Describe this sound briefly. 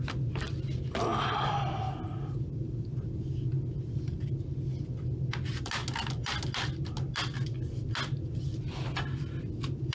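Plastic snap clips of a Lenovo ThinkPad T15's bottom cover clicking loose as a plastic pry tool is worked along the edge.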